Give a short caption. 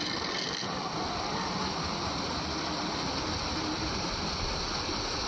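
Steady rush of running water.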